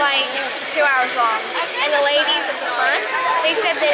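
A girl talking in a high child's voice, with crowd chatter and steady background noise behind.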